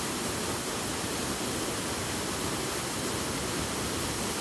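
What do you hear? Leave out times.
Mountain stream rushing steadily over its bed.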